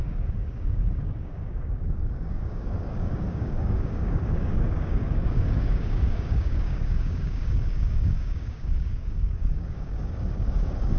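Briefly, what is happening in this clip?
Wind buffeting the microphone with a steady deep rumble, over the wash of surf breaking on the beach.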